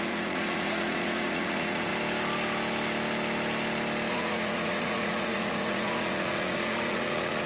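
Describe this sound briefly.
Engines of two riding lawn mowers running hard together, chained back to back and pulling against each other in a tug-of-war. The engine notes hold steady.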